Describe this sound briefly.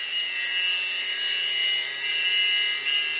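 Revell Rotobot 3-channel micro RC helicopter in flight: its small electric rotor motors give a steady high whine that wavers slightly in pitch as the throttle is worked.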